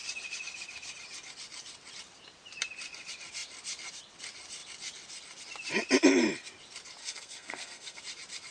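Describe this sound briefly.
A knife shaving a wooden stick into curled shavings: repeated scraping, rubbing strokes.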